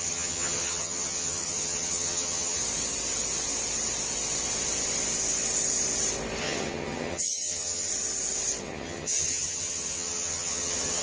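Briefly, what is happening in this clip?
Cup-fed spray gun on an air hose hissing as it sprays a clear finish coat onto stained oak cabinets, with a few short breaks where the trigger is let off.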